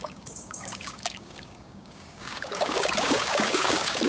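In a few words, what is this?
water splashing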